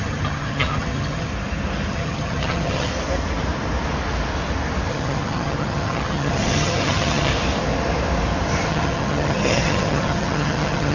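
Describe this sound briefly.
Freight train rolling past: the cars' wheels rumble on the rails.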